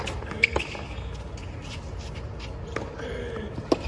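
Sharp knocks of a tennis ball being struck and bouncing on a hard court, spaced irregularly, with the loudest pair a little under a second in and another near the end. A steady crowd murmur runs underneath.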